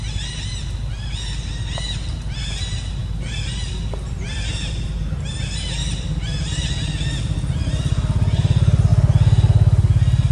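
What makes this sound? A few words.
animal call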